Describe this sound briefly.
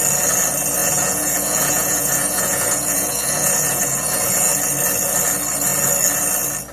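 A steel rod ground against the wheel of an 8-inch variable-speed bench grinder with a brushless motor, a steady hissing grind.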